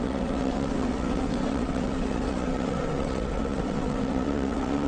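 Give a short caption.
Volvo B7TL double-decker bus driving under power, heard from inside the upper deck: a steady diesel rumble with a held whine that drifts slightly in pitch, and a few light rattles from the body.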